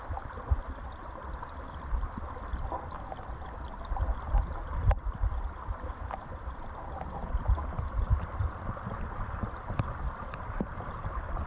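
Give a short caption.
Flowing stream water heard from an underwater camera: a low, muffled rumble with irregular thumps as the current buffets the housing.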